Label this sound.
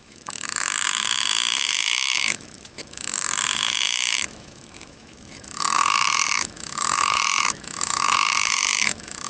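engraving tool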